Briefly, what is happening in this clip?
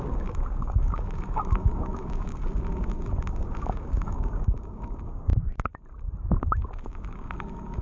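Underwater sound picked up through a GoPro's waterproof housing: a constant crackle of sharp clicks over low, muffled thumps and rumbles of moving water.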